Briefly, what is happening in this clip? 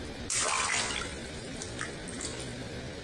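Small water balloons popped one after another with a pin.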